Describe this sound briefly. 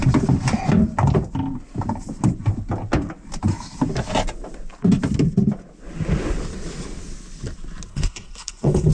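Plastic bottles of cleaning products being lifted out of and set down inside a wooden under-sink cabinet: irregular knocks and clunks with handling noise.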